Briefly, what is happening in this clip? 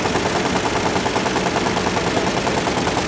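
Computer embroidery machine stitching at speed: a loud, steady, very fast mechanical rattle of needle strokes.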